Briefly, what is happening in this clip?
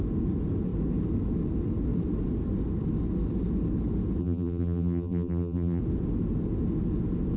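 Steady low rumble of a Boeing 737-800's CFM56 turbofan engines and rushing air, heard from inside the passenger cabin; it holds even throughout, with no change in pitch or level.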